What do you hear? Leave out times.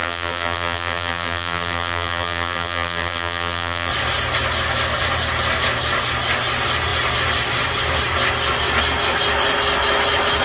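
Portable cylinder boring bar running steadily, its cutter boring out a cylinder of a cast-iron Chevy 327 small-block to 0.060 in oversize for fresh cylinder walls.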